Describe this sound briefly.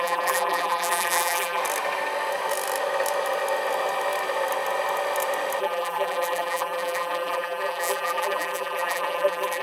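Bull Motors Admiralty Pattern W7893 rotary inverter (a DC motor driving a 230 V AC generator) running steadily: a constant hum-whine of several steady tones with a rasping scrape of carbon brushes on the commutator. Most of the noise comes from the brush end, which the owner takes as a sign the brushes need cleaning.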